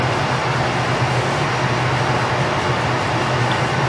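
Steady low hum with an even hiss: constant background room noise with no separate events.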